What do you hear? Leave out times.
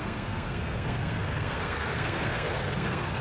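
Boeing 737 jet engines spooling up.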